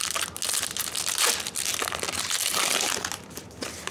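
Foil Pokémon booster pack wrapper crinkling as it is torn open and the cards are pulled out: a run of quick, irregular crinkles that die down near the end.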